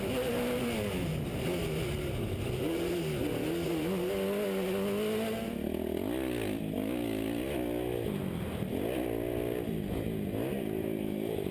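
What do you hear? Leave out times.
Motocross dirt bike engine revving up and down as it rides.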